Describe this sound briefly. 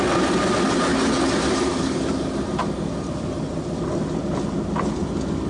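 Narrow-gauge Lyd2 diesel locomotive running over the track and rolling away.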